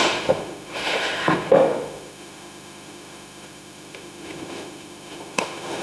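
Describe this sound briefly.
Utility knife scoring the gypsum backing of a drywall patch along a metal square: several short rasping strokes in two groups.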